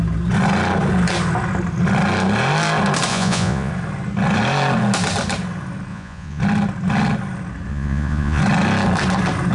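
Mercedes-AMG GT R's 4.0-litre twin-turbo V8 with titanium exhaust, stationary and revved repeatedly, the engine note rising and falling about half a dozen times, with sharp cracks from the exhaust between revs.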